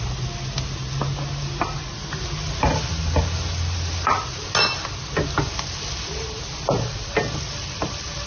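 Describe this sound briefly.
Diced onion, carrot and celery sautéing in butter in a wok, sizzling steadily, while a wooden spatula scrapes celery in and stirs, knocking against the pan at irregular moments.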